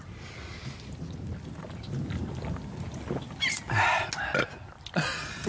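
Men drinking from cans, then a breathy exhale of satisfaction about four seconds in, with a few short mouth clicks near the end.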